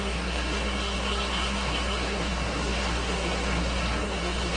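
Steady low electrical hum and hiss, with a few faint bird chirps in the first half.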